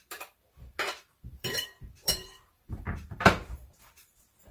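Kitchen knife scraping and tapping chopped onion off a cutting board into a glass mixing bowl: a scatter of light knocks and scrapes, with one louder knock about three seconds in.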